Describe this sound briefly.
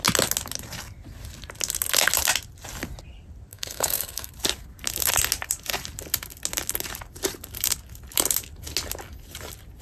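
Jiggly, watery milky-clear slime being squeezed, stretched and folded by hand, giving an irregular string of sharp wet clicks, pops and squelches.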